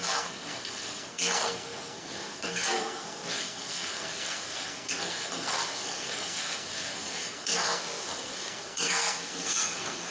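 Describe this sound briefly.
Metal spatula scraping and knocking against a metal kadai as sliced onions and ground spices are stir-fried in oil, over a steady sizzle.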